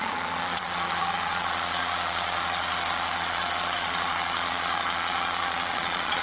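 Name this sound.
motorcycle engine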